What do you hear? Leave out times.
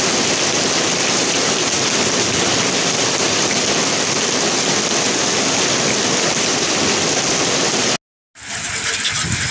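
Heavy rain pouring steadily, a dense hiss with fine pattering of drops.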